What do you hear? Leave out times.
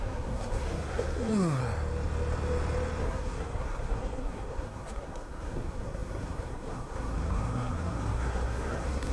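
Motorcycle riding in road traffic, its engine and road noise running steadily.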